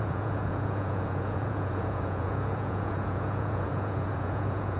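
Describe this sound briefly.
Steady drone of an ATR 42-500's twin Pratt & Whitney PW127 turboprop engines and propellers, heard from inside the cockpit. It is a constant low hum under an even rushing noise, with no change in power.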